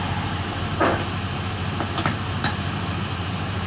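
A few light clicks of small laptop screws being handled and set down on a tabletop: one about a second in, then three in quick succession a second later, over a steady background hiss.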